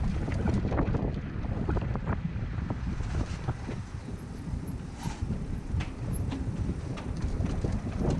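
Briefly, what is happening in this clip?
Mountain bike rolling fast down a rough paved lane, wind buffeting the camera microphone with a steady low rumble, and the bike rattling and knocking sharply over bumps in the pavement.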